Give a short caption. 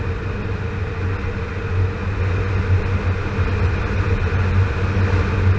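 Yamaha FZ6R's 600 cc inline-four engine running steadily while the motorcycle cruises, mixed with wind and road noise.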